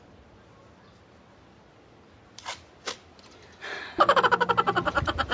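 Masking tape being pulled off its roll: a loud, rapid ripping rasp of about a second and a half, starting about four seconds in, after two short clicks.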